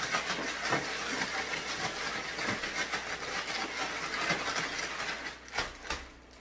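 Plastic bag crinkling and rustling as sliced cucumbers in vinegar are shaken and tossed inside it to mix the salad. The shaking eases off about five seconds in, just after a couple of sharp knocks.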